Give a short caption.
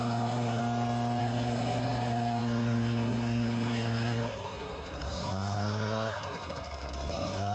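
Gas backpack leaf blower engine running steadily at high throttle.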